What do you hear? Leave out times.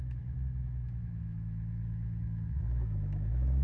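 A Nissan S13's swapped 1JZ inline-six heard from inside the cabin, accelerating hard in several pulls.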